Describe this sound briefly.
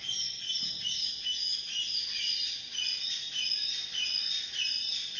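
Eclectus parrot chick squawking as it is handled for leg-banding.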